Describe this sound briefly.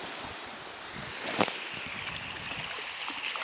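Shallow sea water lapping and sloshing at the shore as a dog wades through it. There are a few sharp clicks.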